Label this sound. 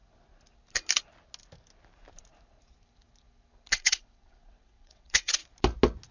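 wire stripper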